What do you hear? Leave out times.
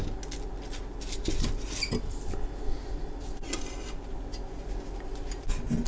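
A cleaver chopping green onions on a wooden cutting board.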